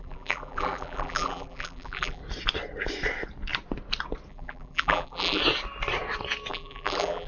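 Close-miked biting and wet chewing of a soft sheep brain wrapped in sheep tripe, a quick, irregular string of mouth clicks and smacks.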